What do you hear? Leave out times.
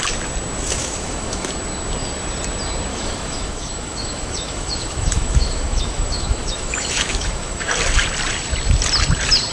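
Small birds chirping and singing.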